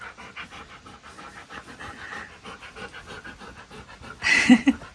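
Husky-malamute cross panting quickly and rhythmically, with a short, louder noise a little before the end.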